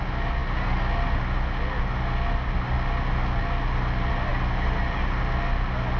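Fire truck's diesel engine running steadily at a slow crawl, a constant low hum with a rough rumble over it.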